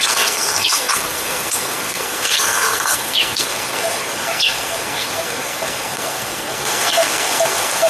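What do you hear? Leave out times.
Forest ambience of birds chirping, with short high calls scattered throughout.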